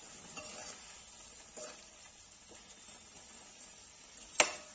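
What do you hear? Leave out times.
Noodles and vegetables sizzling in a metal kadhai while a steel spoon stirs them, scraping and clinking against the pan.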